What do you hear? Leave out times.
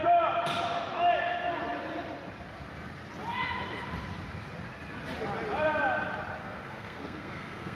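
Voices calling out across a large sports hall during powerchair football play, with a few thuds of the ball being struck by the chairs' foot guards.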